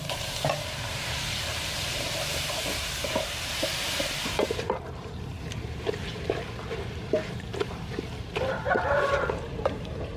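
Sliced raw beef sizzling in hot oil and paste in an aluminium pot, stirred with a wooden spoon. The sizzle dies down sharply about four and a half seconds in, leaving the knocks and scrapes of the spoon against the pot, with a brief clatter of clinks near the end.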